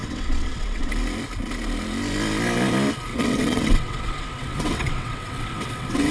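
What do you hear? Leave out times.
Yamaha YZ250 two-stroke motocross bike's engine revving up and down as it is ridden along a dirt track, its pitch rising and falling with the throttle, with sharp knocks now and then from the bike over bumps.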